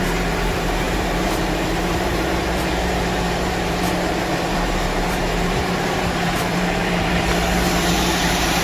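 A motor running steadily: a constant hum with a low buzz that neither rises nor falls.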